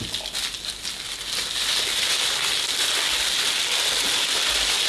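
Paper wrapping crinkling as a small wrapped gift is unwrapped by hand, growing louder from about two seconds in.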